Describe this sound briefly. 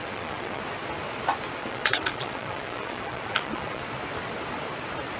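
Steady background hiss, like microphone noise, with a few sharp computer-mouse clicks.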